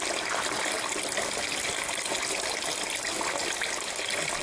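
Water trickling steadily from a plastic pipe into a full bucket, with a couple of faint ticks in the first second.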